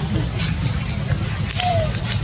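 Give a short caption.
Outdoor ambience: a steady high insect drone over a low rumble, with a few brief falling chirps and several sharp clicks.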